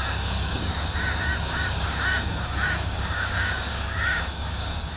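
Birds calling over and over, short arched chirps in quick groups of two or three, over a steady rumble of wind on the microphone.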